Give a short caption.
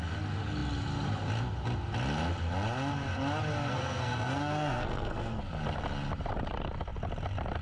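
Demolition derby van engines revving hard, their pitch rising and falling again and again as the vans accelerate and back off, over a constant loud engine rumble.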